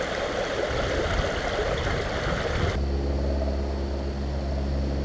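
Creek water running over rocks, a steady rushing hiss. About two and a half seconds in it cuts off abruptly and is replaced by a low, steady hum.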